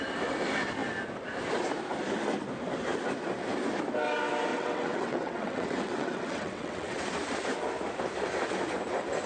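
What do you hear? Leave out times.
Freight train passing at speed.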